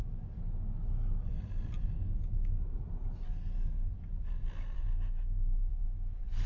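Low, steady rumbling drone from a horror film's ambient soundtrack, with faint short rustling noises over it a few times.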